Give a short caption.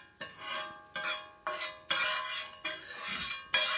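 Slotted stainless steel spatula scraping and pushing melting butter around a cast iron crepe pan, in a dozen or so strokes, each leaving the pan ringing briefly.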